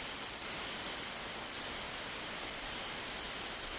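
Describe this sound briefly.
Crickets chirping: a fast, almost unbroken high-pitched chirping.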